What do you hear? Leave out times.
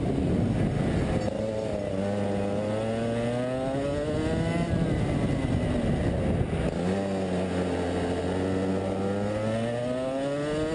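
Rotax 125cc two-stroke single-cylinder kart engine at racing speed, heard onboard.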